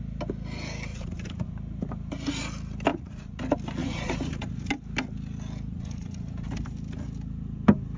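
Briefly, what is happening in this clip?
Wet clay soil being scraped and pried off the flights of a well-drilling auger into a barrow: rasping scrapes and sharp knocks of the tools and falling clods, over the steady low hum of a running generator.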